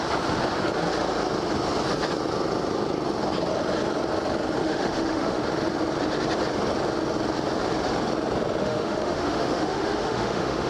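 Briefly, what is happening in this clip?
Go-kart engine running hard, heard from the driver's seat, its pitch rising and falling as the kart speeds up and slows through the corners.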